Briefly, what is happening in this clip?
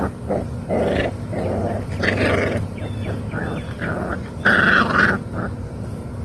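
A litter of puppies about four to five weeks old play-fighting, giving short growls and puppy cries in quick irregular succession.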